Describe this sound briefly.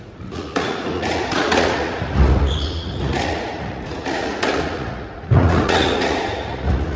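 Squash rally: the ball cracking off rackets and smacking against the court walls in quick, irregular succession, with shoes squeaking on the wooden floor, all echoing in the enclosed court.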